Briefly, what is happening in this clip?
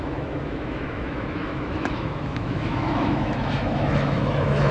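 Propeller airliner engines droning, growing steadily louder.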